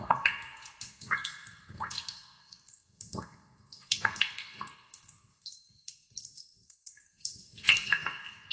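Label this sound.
water drip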